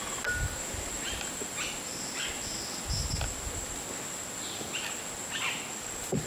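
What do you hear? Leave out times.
Tropical forest ambience.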